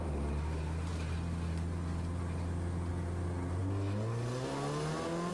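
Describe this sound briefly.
Rally car's engine heard from inside the cabin: holding steady revs at the stage start.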